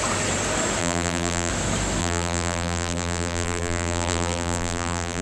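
Open river tour boat under way: a steady low motor hum under an even hiss of water and moving air.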